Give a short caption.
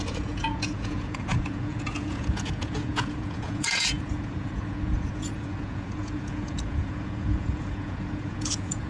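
Scissors snipping through thin metal sheet, with small metallic clicks and crinkles as the sheet is cut and handled.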